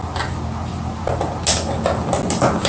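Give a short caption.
Small plastic LEGO tiles being picked from piles and set and pressed onto a LEGO baseplate laid on a towel: faint scattered clicks and taps.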